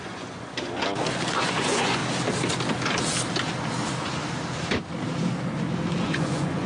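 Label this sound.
barge engine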